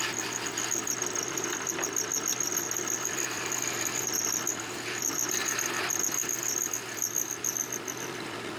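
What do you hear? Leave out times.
Craftsman 12-inch wood lathe running while a hand-held turning tool cuts the spinning pipe-mouthpiece blank.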